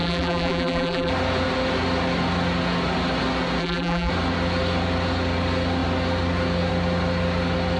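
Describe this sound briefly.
A steady, even rush of noise with a low droning hum beneath it, unchanging and without any distinct events.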